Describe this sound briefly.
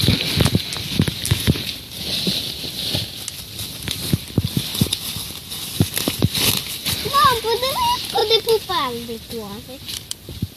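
Footsteps rustling and crunching through dry fallen leaves, an irregular run of crackles and scuffs.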